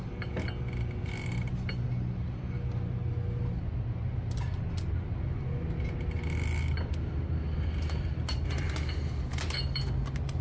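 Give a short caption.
Avet 80 big-game reel cranked steadily by hand with its clicker off, its gears turning as braided line winds onto the spool, with scattered light clicks and creaks.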